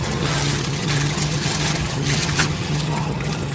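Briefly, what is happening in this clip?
Polythene bag over a hand rustling and crinkling while a pizza slice is handled, over a faint steady crackle of a pizza cooking on a lidded tawa, with a few sharp clicks.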